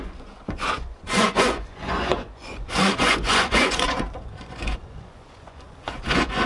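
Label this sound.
handsaw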